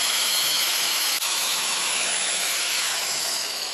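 A cutoff wheel grinding through the old motorcycle drive chain: a steady, loud hissing grind that eases off slightly near the end.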